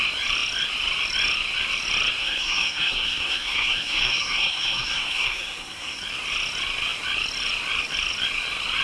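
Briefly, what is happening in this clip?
A dense chorus of animal calls pulsing rapidly.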